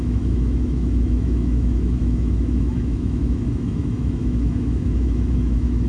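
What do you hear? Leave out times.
Boeing 737-800 cabin noise on final approach: a steady low rumble from the CFM56 jet engines and the airflow, with a steady hum running through it.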